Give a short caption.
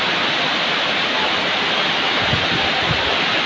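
Heavy rain pouring down on trees and a road, a steady even hiss.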